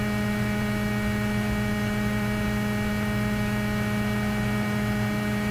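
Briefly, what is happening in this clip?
Steady electrical mains hum: a low buzz with a stack of steady higher overtones, unchanging in level.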